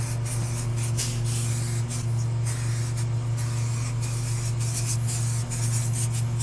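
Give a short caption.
Aerosol spray paint can hissing in short on-off bursts as paint is sprayed onto metal, over a steady low hum.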